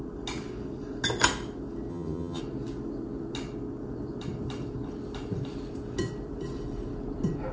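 A small metal spoon clinks against a glass mixing bowl a few times, the loudest about one and a half seconds in, then faint rustling and ticking of fingers mixing flour in the bowl, over a faint steady hum.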